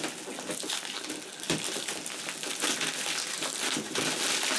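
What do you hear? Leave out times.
Black plastic wrapping crinkling and rustling steadily as it is pulled and torn off a cardboard box.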